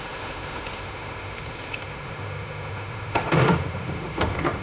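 Water poured from a glass into a frying pan of chopped pork offal, a faint pouring hiss. About three and a half seconds in there is one sharp knock, then two lighter clicks.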